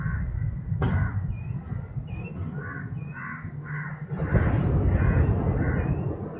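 Crows cawing faintly and repeatedly, about two calls a second, with small chirps above them, over a low rumble that gets louder about four and a half seconds in.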